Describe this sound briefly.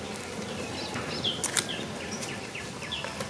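Chickens clucking and birds calling in the background.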